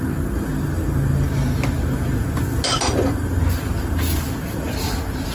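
A small glass bowl set down with a sharp clink, a quick double knock about two and a half seconds in, over a low steady hum.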